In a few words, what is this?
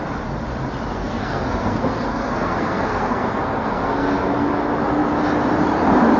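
traffic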